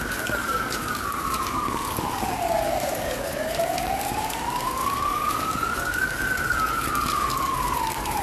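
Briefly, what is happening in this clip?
Emergency siren wailing slowly.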